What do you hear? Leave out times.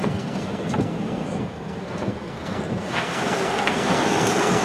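Tropical-storm wind gusting hard with rain, buffeting the microphone.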